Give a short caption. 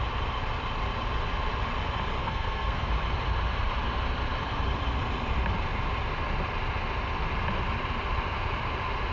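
Motorcycle engine running steadily, with a constant noise that does not change for the whole stretch.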